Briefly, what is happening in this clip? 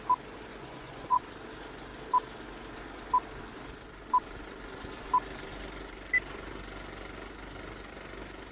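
Old film projector running with a steady mechanical rattle, under a film-leader countdown.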